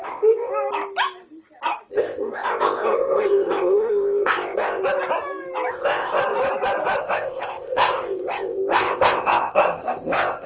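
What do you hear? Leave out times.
Several dogs howling in a long, overlapping chorus.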